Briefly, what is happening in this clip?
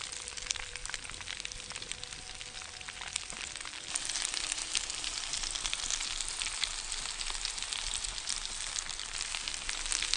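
Raccoon thigh meat deep-frying in hot oil and rendered fat.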